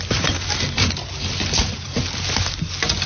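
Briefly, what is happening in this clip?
A metal digging blade chopping into the base of a bamboo shoot.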